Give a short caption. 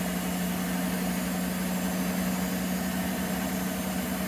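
Nortec Primus P6 commercial washing machine spinning its drum: a steady motor hum with a whine that creeps slightly higher in pitch, with no pauses or reversals.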